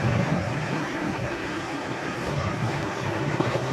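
Semolina-and-egg pitha balls deep-frying in hot oil in a pan: a steady bubbling sizzle.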